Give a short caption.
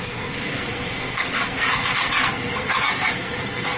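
Wire whisk scraping quickly back and forth against a honeycomb-textured stainless pan as flour is whisked into bubbling butter to make a roux. There are two spells of rapid strokes.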